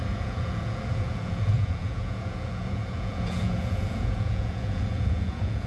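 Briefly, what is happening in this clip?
Tram running along its line: a steady low rumble of wheels on rails, with a few brief clicks along the way.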